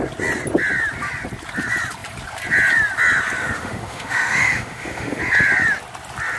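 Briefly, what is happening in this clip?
Crows cawing over and over in short runs of harsh calls.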